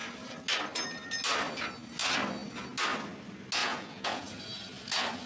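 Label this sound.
hammer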